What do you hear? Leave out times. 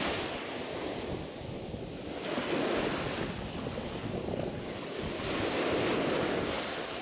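Ocean surf breaking on a beach.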